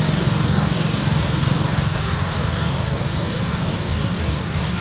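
Steady outdoor background noise: a low rumble under a continuous high-pitched hiss, with no distinct events.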